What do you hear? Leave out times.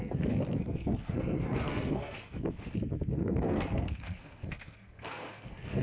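Wind buffeting the microphone over water sloshing and churning at a boat's side, where a hooked shark is thrashing at the surface, with brief bits of voices.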